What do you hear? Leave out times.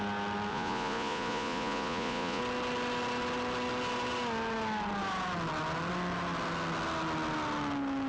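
A 600 cc superstock race motorcycle's engine, heard onboard with wind noise on the microphone. It runs flat out on a straight.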